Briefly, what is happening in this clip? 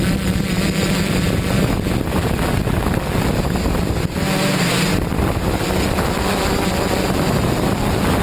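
Quadcopter's electric motors and propellers whirring steadily, heard up close from a camera mounted on the craft, with wind on the microphone.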